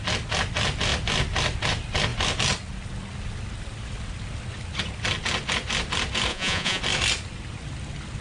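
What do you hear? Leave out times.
Cordless power drill running in two bursts against a brick wall.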